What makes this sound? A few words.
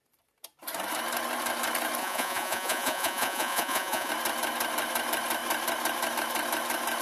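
sewing machine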